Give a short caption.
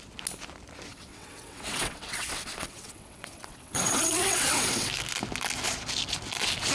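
Nylon tent fabric rustling, with clicks and knocks of the poles as a bivy tent is pitched.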